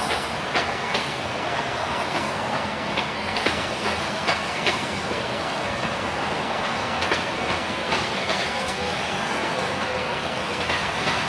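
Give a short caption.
Covered hopper cars of a grain train rolling past, wheels clicking steadily over the rail joints.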